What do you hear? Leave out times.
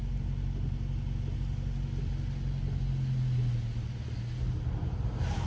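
Steady low rumble of a car driving on a wet road, heard from inside the cabin.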